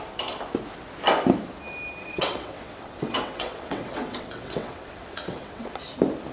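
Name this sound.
electric go-kart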